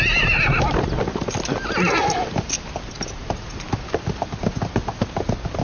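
A carriage horse whinnies at the start and again about two seconds in, then its hooves clop unevenly on the ground.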